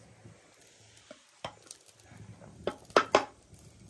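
Wooden spatula stirring and scraping cooked rice in an aluminium pot, with a few sharp knocks of cookware, the loudest two in quick succession a little after three seconds.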